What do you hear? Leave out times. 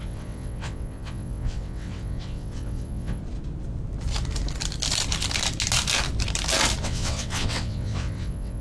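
Glossy trading cards being shuffled and handled, crinkling and rustling.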